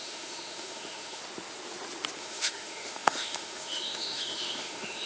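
Flat-coated retriever puppies making faint, short high squeaks and whimpers, clustered about three and a half seconds in, with a few sharp clicks as they stir.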